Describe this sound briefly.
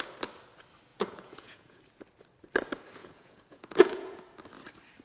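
Scattered sharp clicks and knocks as white plastic push rivets are pressed through a fabric snowmobile seat bag into the plastic underside of the seat, with faint rustling of the bag between them.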